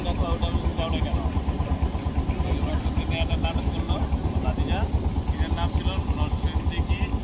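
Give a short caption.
Engine of a wooden river boat running steadily, a fast, even low chugging throughout, with people talking over it.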